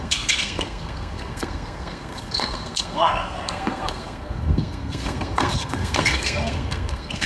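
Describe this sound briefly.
Tennis ball struck by rackets and bouncing on the court, sharp hits at irregular intervals through a rally, with a few short shouts from voices.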